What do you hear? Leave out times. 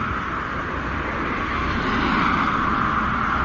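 Steady outdoor background rush, a hiss-like noise with gentle swells and no distinct events.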